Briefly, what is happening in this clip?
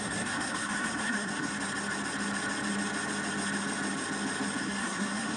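Small bench-top metal lathe turning a cast aluminium block and taking a light cut: a steady machine hum from the motor and gearing.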